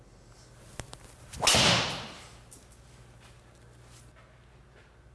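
Tour Edge EXS 220 driver striking a teed golf ball about one and a half seconds in: one loud, sharp crack of the clubhead hitting the ball, fading over about half a second.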